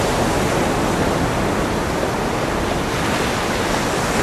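Ocean surf washing onto a sandy beach, fading in at the start and then holding as a steady rush, with wind rumbling on the microphone.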